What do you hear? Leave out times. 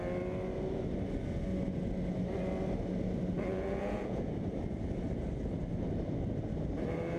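Motorcycle engine ridden hard, heard from on the bike: the revs climb again and again, each climb broken by a gear change, and the pitch falls as the throttle closes for the bends.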